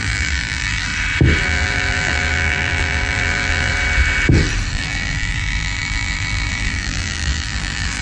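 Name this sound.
tattoo machine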